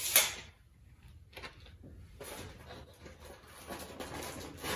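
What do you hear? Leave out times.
Rustling and scuffing of materials being handled by hand.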